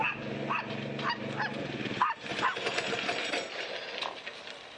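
Scooter's small gas engine running, its sound falling off about two seconds in, while a dog barks about six times.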